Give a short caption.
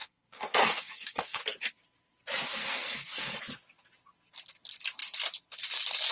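Wrapping and packs of a box of 2020 Bowman Draft baseball cards being torn open and crinkled, in a run of irregular rips and crackles with short pauses.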